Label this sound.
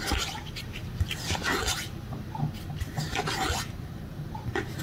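playing cards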